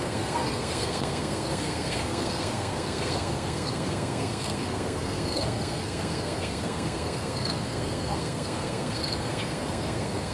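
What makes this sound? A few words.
outdoor ambience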